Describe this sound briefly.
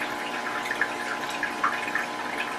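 Aquarium filter running: a steady low hum with faint, irregular trickling and dripping of water.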